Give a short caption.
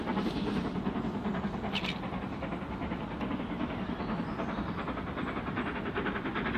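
Two-cylinder BR Britannia Class 4-6-2 steam locomotive No. 70000 'Britannia' working hard up a 1 in 60 bank. Its exhaust beats come loud and steady.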